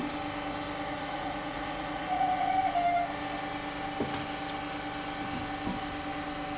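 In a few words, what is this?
hydraulic press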